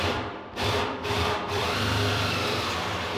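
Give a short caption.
Drill driving a hole saw through the sheet-steel top of a Chevrolet Chevette fuel tank.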